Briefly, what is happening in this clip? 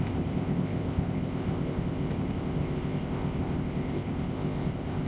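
Passenger cabin of an E3-series Shinkansen train running at high speed: a steady, low running noise of wheels on rail and air rushing past, heard through the carriage window.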